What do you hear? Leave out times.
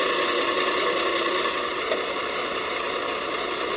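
A truck's engine running as the truck is driven slowly onto a flatbed trailer.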